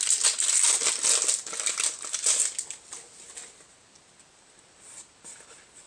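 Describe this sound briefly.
Foil wrapper of a Yu-Gi-Oh! booster pack crinkling and tearing as it is ripped open by hand.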